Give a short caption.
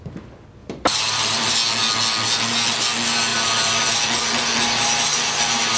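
A gas forge burner roars steadily with a constant tone. It cuts off abruptly to a quiet stretch of a few light metal taps as a steel block is handled with tongs on an anvil.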